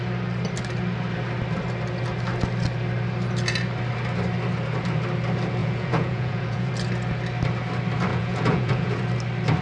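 Light taps, clicks and rustles as dried apricot halves are picked off a wire-mesh dehydrator tray, over a steady low hum.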